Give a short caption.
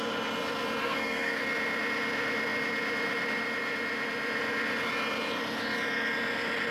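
Underground core drilling rig running: a loud, steady mechanical drone with several steady whining tones that hold throughout.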